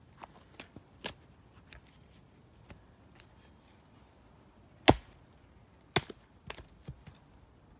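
Axe striking a log to split firewood: one sharp, loud chop about four and a half seconds in, a second chop about a second later, and a few lighter knocks in between and after.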